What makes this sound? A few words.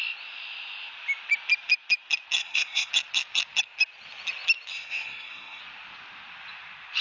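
osprey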